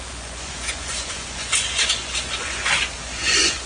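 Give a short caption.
Thin Bible pages being turned by hand: a series of faint, short paper rustles.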